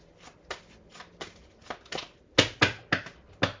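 A hand handling a deck of tarot cards: a string of light, sharp clicks and snaps, sparse at first, then louder and closer together in the second half.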